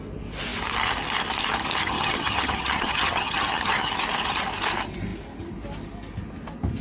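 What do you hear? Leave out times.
Hand-cranked burr coffee grinder grinding beans at a fine setting.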